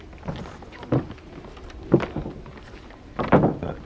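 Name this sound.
knocking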